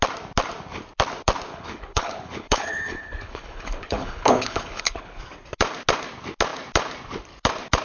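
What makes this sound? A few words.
pistol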